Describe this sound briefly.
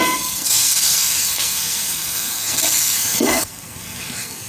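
Grated beetroot sizzling as it goes into hot ghee in a metal pan.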